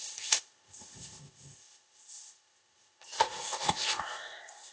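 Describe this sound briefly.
Magic: The Gathering trading cards being handled.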